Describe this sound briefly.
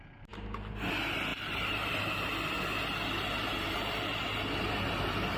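A Cat 432 backhoe loader's diesel engine idling.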